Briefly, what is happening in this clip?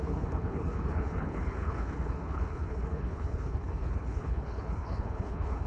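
Steady low rumble of a freight train.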